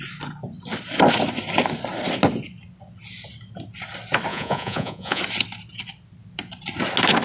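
Pages of a paperback picture book being handled and turned: several bursts of paper rustling and scraping, with a few sharp flicks.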